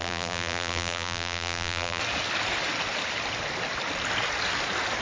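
Floodwater rushing along a flooded street, a steady, even rush of flowing water.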